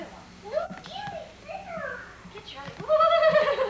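A young child's high-pitched squeals and vocalizing, in short rising and falling calls, then one long, wavering squeal about three seconds in, the loudest sound.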